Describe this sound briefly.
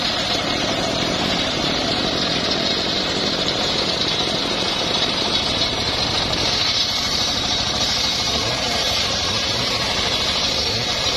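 Homemade engine-driven circular sawmill running steadily, its large blade sawing through old mahogany logs.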